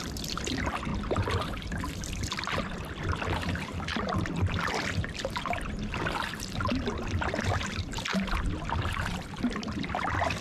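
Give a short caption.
Kayak paddling on a calm pond.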